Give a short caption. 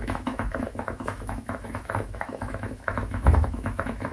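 Continuous fast typing on a Xinmeng M67 65% gasket-mount aluminium mechanical keyboard with lubed TTC Silent Bluish White silent linear switches and PBT doubleshot keycaps: quiet, dampened keystrokes in a dense, steady stream.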